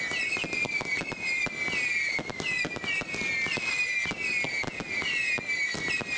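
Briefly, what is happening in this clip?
Fireworks display.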